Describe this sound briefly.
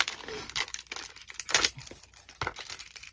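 Small product packaging being opened by hand: irregular crinkling, rustling and tearing, with a few sharper snaps.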